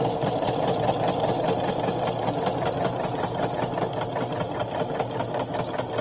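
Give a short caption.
The small electric motor of a Kid Connection toy washing machine is running its wash drum, with a steady whir and a fast, even rattle.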